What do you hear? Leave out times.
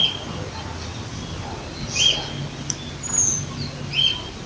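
A bird chirping faintly.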